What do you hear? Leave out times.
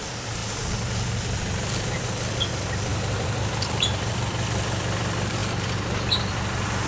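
A vehicle engine idling with a steady low hum. A few light clicks, likely metal tongs, are heard over it.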